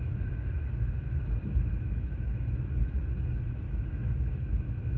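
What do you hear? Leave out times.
Train running steadily along the track: a continuous low rumble with a faint steady whine higher up.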